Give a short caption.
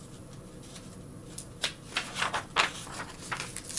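Pages of a picture book being handled and turned.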